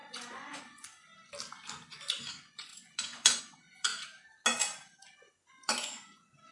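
Metal fork and spoon scraping and clinking on a ceramic plate of fried rice, with about four louder, sharper scrapes in the second half.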